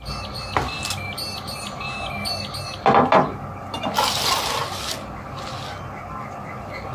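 Birds chirping with repeated high notes while plastic seedling pots and a plastic tray are handled on a glass-topped table. A few sharp knocks come about three seconds in, the loudest sound, followed by about a second of rustling.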